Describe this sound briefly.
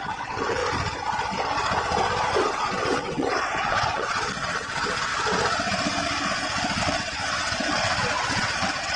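Tractor's diesel engine running steadily while tilling a field, heard from the driver's seat.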